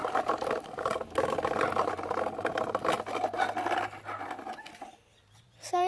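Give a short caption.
Rattle and rolling noise of riding over a rough dirt path.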